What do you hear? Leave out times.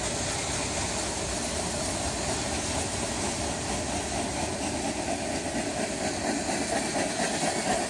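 Freight train's tank cars rolling past at speed: a steady, unbroken noise of steel wheels running on the rails.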